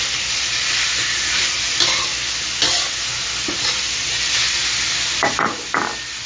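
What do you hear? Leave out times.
Chicken, carrot strips and mushrooms sizzling in a wok as a spatula stirs and turns them. Scattered scrapes and taps of the spatula against the pan run through it.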